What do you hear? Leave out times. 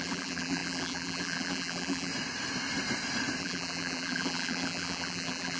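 Passenger train coaches rolling past at speed: a steady rumble of wheels on rail with occasional sharp clicks.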